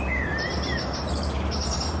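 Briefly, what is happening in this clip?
Birds chirping in short rising and falling calls over a fast, high, cricket-like pulsing trill, with a low steady hum underneath.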